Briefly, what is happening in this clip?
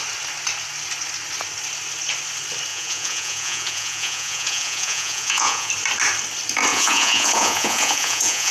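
Blue crab pieces sizzling in a hot metal pan while a metal spoon stirs them, scraping against the pan in spells.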